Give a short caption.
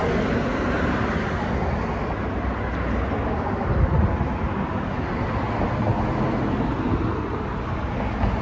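Steady outdoor street noise with road traffic.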